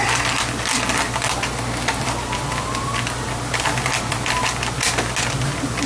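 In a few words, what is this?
Rubik's Cube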